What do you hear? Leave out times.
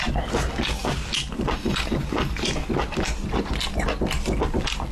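Close-up wet, sticky clicks and smacks of plastic-gloved fingers pulling apart whole squid in chili oil, mixed with chewing and biting.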